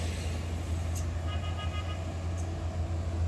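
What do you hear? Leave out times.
Light trucks' engines running steadily under load as they climb a steep grade, a continuous low drone. Vehicle horns sound over it.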